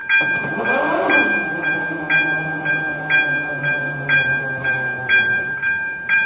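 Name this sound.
level crossing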